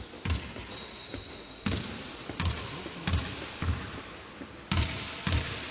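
A basketball bouncing on a hardwood court, about eight thuds at an uneven pace, echoing in a large hall. Short high squeaks, like basketball shoes on the wooden floor, come about half a second in and again past the middle.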